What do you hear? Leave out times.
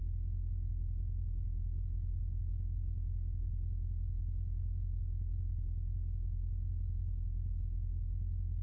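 Vehicle engine idling with a steady deep rumble while stopped.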